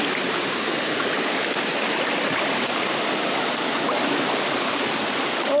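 Steady rushing of a river stream and cascade, with light splashing from a swimmer paddling through the shallow pool. Near the end the water noise cuts off and a loud, steady pitched tone bends up slightly at its start and holds for under a second.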